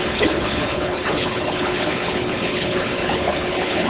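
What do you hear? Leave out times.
Steady high-pitched outdoor hiss, with a few faint soft ticks.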